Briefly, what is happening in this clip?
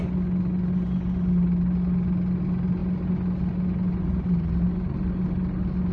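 Scania OmniCity double-decker bus heard from inside the passenger cabin while under way: a steady diesel engine drone held at one pitch over road noise.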